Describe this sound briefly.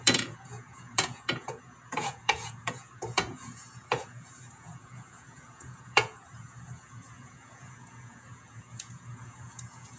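Wooden spatula knocking and scraping against a nonstick frying pan while stirring ginger strips frying in a little oil.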